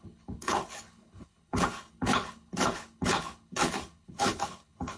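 Knife chopping an onion into small dice on a wooden cutting board: a series of sharp knocks, about two a second, starting just under a second in.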